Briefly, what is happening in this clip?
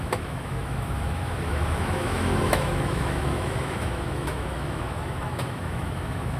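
A xiangqi piece being set down on a wooden board and a chess clock button being pressed: a few sharp clicks.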